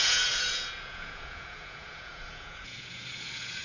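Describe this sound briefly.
Diamond chop saw cutting glass tubing into rings.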